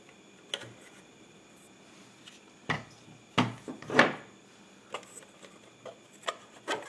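Scattered clicks and knocks of the lens barrel being worked by hand out of an Elmo 16-CL 16mm projector's lens mount, with a short scrape as it slides; the loudest knock and scrape come about three and a half seconds in.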